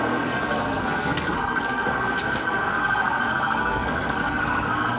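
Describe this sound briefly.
Police car siren sounding continuously over engine and road noise, heard from inside a patrol car.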